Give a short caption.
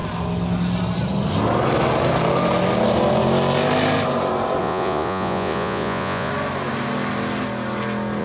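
Pairs of street cars roll racing side by side down a drag strip, their engines loud at full throttle as they pull hard and sweep past. The pitch climbs and drops with each gear change. Three separate runs are heard, each ending abruptly.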